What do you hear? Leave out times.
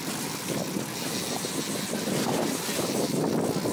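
Motorboat engine running under a steady, gusty rush of wind on the microphone.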